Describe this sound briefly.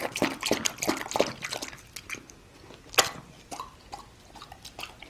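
Dog eating chicken soup from a bowl.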